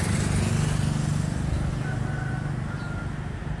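A motor vehicle engine running steadily at low revs, a low hum that grows slightly fainter toward the end.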